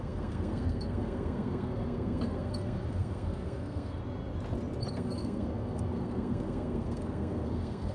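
Motor coach in motion, heard from inside the passenger cabin: a steady low rumble of engine and road noise.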